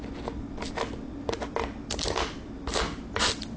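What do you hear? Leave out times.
Fried sweet potato slices sizzling in hot oil and melted sugar in a frying pan, stirred with a wooden spoon that clicks and scrapes against the pan as the slices are coated in the syrup.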